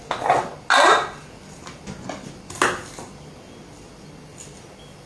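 Kitchen items being handled: a brief rustle, then a sharp clank with a short ring about a second in, and a lighter knock about two seconds later.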